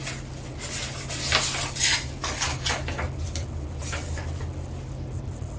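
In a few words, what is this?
paper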